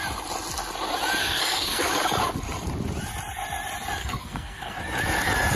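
RC desert truck's electric motor whining up and down with the throttle while its tyres spray and crunch over loose gravel and dirt, running on a 3S battery.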